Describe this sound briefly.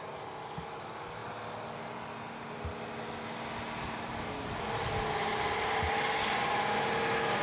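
Heavy diesel engine of a Faun SLT 50 8x8 tank transporter driving off-road, growing steadily louder as the truck approaches.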